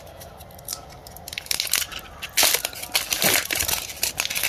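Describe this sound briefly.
Foil Pokémon booster pack wrapper being crinkled and torn open.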